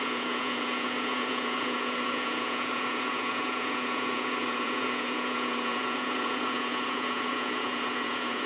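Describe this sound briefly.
A few plastic clicks and knocks as the lid goes onto a small electric food processor.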